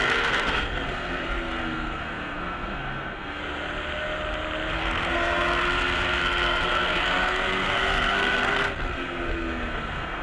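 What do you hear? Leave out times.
Race truck's engine at racing speed heard from inside the cockpit.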